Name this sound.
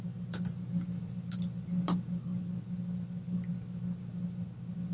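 plastic film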